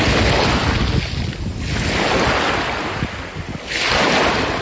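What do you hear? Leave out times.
Small waves washing up and breaking on a sandy, pebbly shore.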